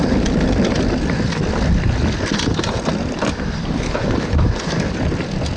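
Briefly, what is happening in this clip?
Mountain bike riding a dirt singletrack: tyres rolling over the trail and the bike rattling over bumps, a steady low rumble with occasional sharper knocks.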